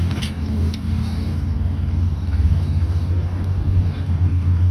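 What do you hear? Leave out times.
Steady low drone of a 2004 Dodge Cummins diesel truck running, heard from beneath it beside its newly installed AirDog Raptor 4G 100 lift pump.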